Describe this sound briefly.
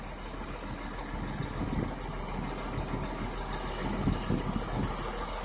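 Steady traffic noise dominated by a semi truck's diesel engine running.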